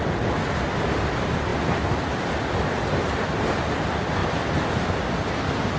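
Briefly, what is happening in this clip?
Hailstorm: hail and rain pelting down as a dense, steady noise of countless small impacts.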